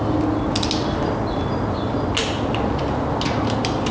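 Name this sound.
torque wrench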